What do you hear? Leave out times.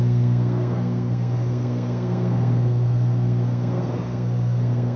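Cessna 310Q's twin Continental six-cylinder engines and propellers droning steadily in flight.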